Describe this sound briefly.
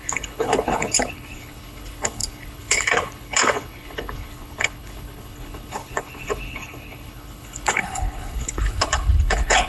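Light, irregular clicks and metallic clinks of hand tools and metal mounting hardware as a solar street light is fastened to its wall bracket.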